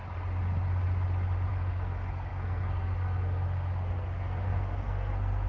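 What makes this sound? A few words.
vehicle engine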